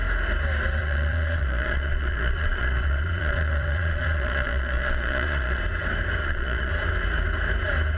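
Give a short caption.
Yamaha YXZ1000R SS side-by-side's three-cylinder engine running steadily under way, heard from inside the cab, its pitch dipping and rising a little a few times as the throttle eases and picks up.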